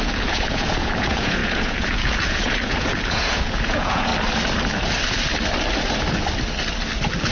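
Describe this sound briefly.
Wind rumbling on the microphone of a camera mounted on a moving mountain bike, with the bike rattling and knocking over a rough trail.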